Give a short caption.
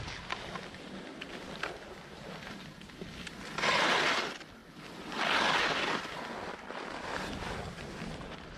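Skis scraping and carving on snow during a run, rising in four louder swells of scrape as the skier turns, over wind buffeting the microphone.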